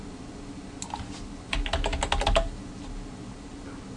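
Typing on a computer keyboard: a few keystrokes about a second in, then a quick run of about ten keystrokes that stops about two and a half seconds in.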